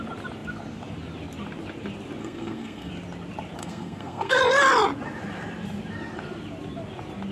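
A flock of chickens clucking, with one loud, wavering call from a single bird about four and a half seconds in.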